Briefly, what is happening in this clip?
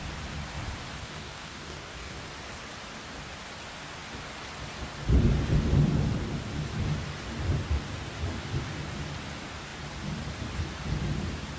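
Heavy rain falling steadily, with thunder rolling over it.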